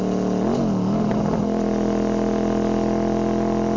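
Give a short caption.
2006 Honda VFR800 Interceptor's V4 engine running through a Two Brothers Racing aftermarket exhaust. Its pitch creeps slowly upward.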